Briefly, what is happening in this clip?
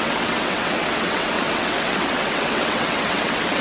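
Steady rain, an even, unbroken hiss with no separate drops, thunder or changes in level.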